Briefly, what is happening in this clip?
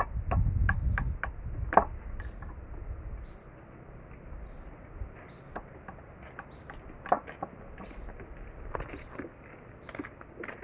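A large knife whittling a thin stick into a skewer.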